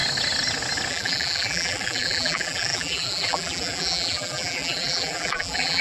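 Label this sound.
insects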